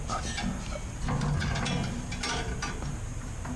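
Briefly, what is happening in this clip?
Scattered clicks, taps and light knocks as a steel tow bar is lifted up on its hinge bracket and lowered again.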